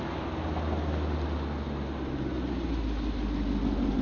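Car engine running at low speed: a steady low hum with an even haze of outdoor noise.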